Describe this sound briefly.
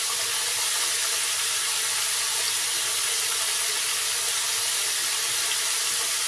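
Namak para dough pieces deep-frying in a wok of hot oil: a steady sizzle with fine bubbling.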